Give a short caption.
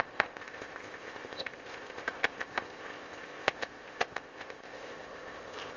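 Kitchen knife cutting peeled taro on a wooden cutting board.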